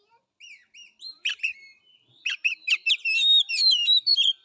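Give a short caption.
Oriental magpie-robin singing.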